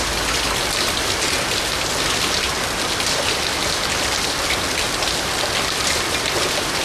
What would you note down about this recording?
Un día lluvioso en uno de los días de confinamiento por COVID 19, puede que la lluvia mas solitaria en mucho tiempo... Captura de sonido con grabadora ZOOM h1n, (A rainy day on one of the days of confinement for COVID 19, may be the loneliest rain in a long time...)Sound capture with ZOOM h1n recorder